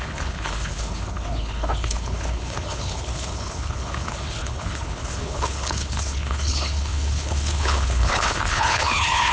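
Rooster crowing once, about eight and a half seconds in. Before it there are only faint low rumble and scattered light clicks and rustles.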